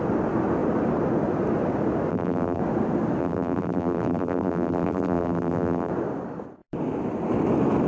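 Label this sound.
river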